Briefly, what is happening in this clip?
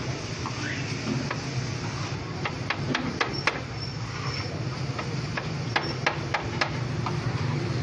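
Metal spatula chopping and scraping chicken on a flat steel griddle: rapid clanking strokes in runs, over a steady low hum.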